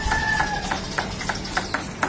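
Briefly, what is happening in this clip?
Bird calls.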